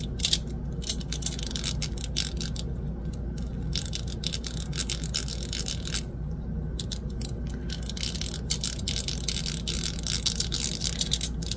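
Gao Studio Magnetic Master 2.0 haptic coin being turned by hand, its top spun while the body is held: runs of small light clicks and rubbing, sparse at first and dense from about three and a half seconds in, with a short pause in the middle.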